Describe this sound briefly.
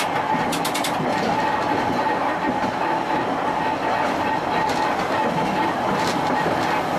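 Streetcar's nose-suspended (tsurikake) traction motor drive whining as the tram accelerates under power.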